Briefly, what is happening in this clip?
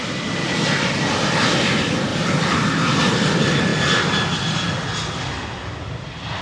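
Boeing 737-800 jet engines (CFM56-7B) running as the airliner passes along the runway.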